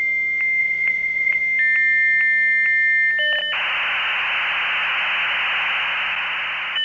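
Dial-up modem handshake. A steady high tone, clicking about twice a second, is joined by a second tone. About halfway through it gives way to a loud hiss, which breaks off near the end into a brief tone that fades out.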